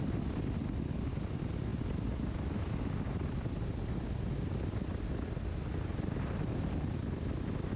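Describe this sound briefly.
Wind buffeting the helmet-mounted microphone of a Yamaha Tracer 7 at road speed, with its 689 cc parallel-twin engine running underneath.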